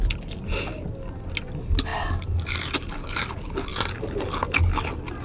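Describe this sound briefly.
Crunching and chewing of crispy bagnet (deep-fried pork belly) skin, with crackles as pieces of the crisp skin are broken off by hand. The crunches are many, sharp and irregular.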